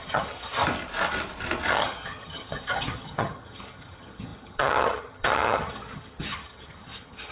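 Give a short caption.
Metal demolition tools (crowbar, hammer, hatchet) striking and prying at an old timber door frame to knock it out. Irregular knocks.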